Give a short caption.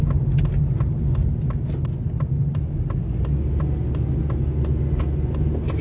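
Steady low rumble of road and engine noise inside a moving car, with scattered light ticks.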